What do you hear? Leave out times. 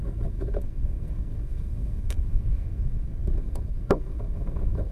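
Scattered light clicks and taps as a T5 screwdriver works small screws out of the metal frame over a Motorola Atrix HD's circuit board, over a steady low rumble.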